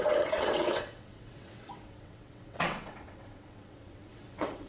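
A stainless steel mixing bowl holding rye sourdough starter and water being handled and set down on a kitchen scale and worktop: a noisy rush lasting about a second at the start, then a sharp metal clink about three seconds in and two more near the end.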